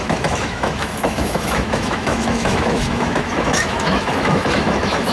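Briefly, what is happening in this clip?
Vintage railroad passenger coaches rolling past, their wheels clicking and knocking over the rail joints over a steady rumble.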